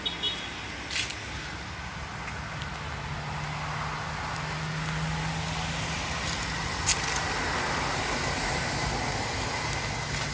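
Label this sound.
motor vehicle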